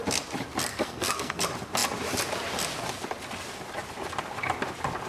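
Irregular clicks and light knocks of hand-tool work on a hose clamp holding the plastic air intake duct, as the clamp is loosened and the duct handled.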